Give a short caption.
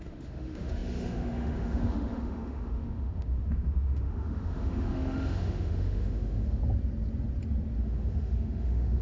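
Steady low road and engine rumble inside a moving car's cabin.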